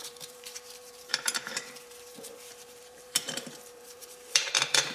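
Bolts and the cast-metal halves of a Polaris ATV oil reservoir clinking and tapping as they are handled and fitted back together, in three short clusters of clinks: about a second in, midway, and a denser run near the end.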